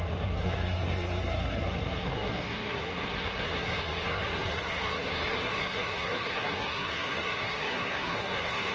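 An EMD-powered V/Line diesel locomotive hauling a passenger train passes close by, its engine drone fading about two and a half seconds in. After that, the carriages roll past with a steady rush of wheels on rails.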